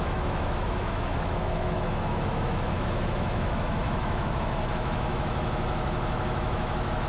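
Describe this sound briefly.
Loud, steady engine-room din of a ship's running diesel machinery.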